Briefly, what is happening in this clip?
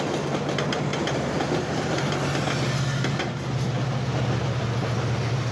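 GO Transit and VIA Rail diesel passenger trains passing each other, their locomotive engines making a steady low drone.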